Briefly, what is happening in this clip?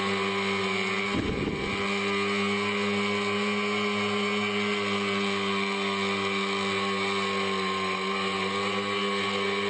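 Tricopter's motors and propellers buzzing steadily, heard close up from the aircraft itself, the pitch wavering a little with the throttle.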